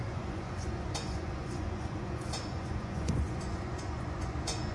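About five soft ticks and light scrapes as a basting brush is dipped in a small bowl of oil and dabbed over grilled chicken in an air fryer's non-stick pan, over a steady low hum.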